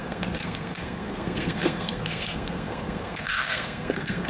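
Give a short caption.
Stiff paper card being folded and pressed into a triangular prism by hand: scattered light crinkles and clicks.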